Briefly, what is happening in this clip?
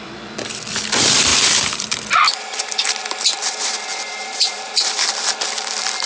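Light clinks and clicks of small hard objects being handled.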